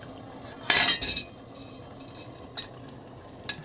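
Metal utensils clattering against a cooking pot and dish: one loud clatter about a second in, then a few light clinks, as boiled pork belly is lifted out of the pot.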